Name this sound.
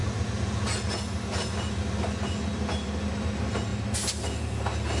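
freight train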